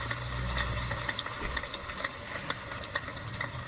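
A large congregation clapping in a big hall: a dense patter of many hands with irregular sharp claps, and a low hum underneath that fades out a little under two seconds in.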